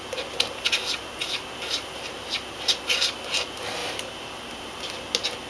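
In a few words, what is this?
cat splashing water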